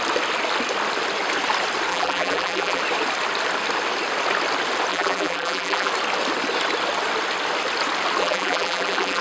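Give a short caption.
River water running over a stony bed: a steady, even rush.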